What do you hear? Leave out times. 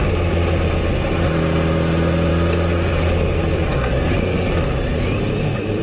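Kawasaki Z900RS inline-four engine pulling through the gears on the road.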